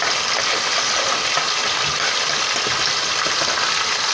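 Chopped onion sizzling as it fries in hot oil in a pot, a steady hiss with small crackles. A brief thump near the end.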